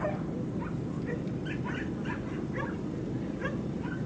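Dogs barking and yipping in short, quick calls, about two a second, over a steady low background rumble.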